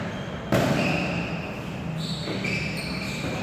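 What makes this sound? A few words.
volleyball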